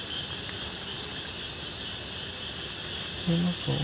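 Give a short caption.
Crickets chirping in a steady, high-pitched chorus.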